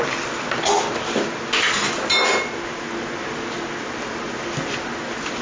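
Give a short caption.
Dishes and cutlery clinking and knocking: a quick run of separate clatters, one with a short ringing ping.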